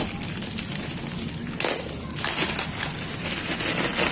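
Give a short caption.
Bubble wrap being slit with a utility knife and pulled apart, crinkling and rustling with scattered crackles and clicks.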